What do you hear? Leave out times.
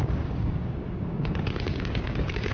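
Fireworks display.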